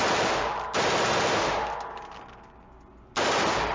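Three gunshots from a firearm: one at the start, one about a second in and one near the end. Each echoes and fades slowly in the indoor range.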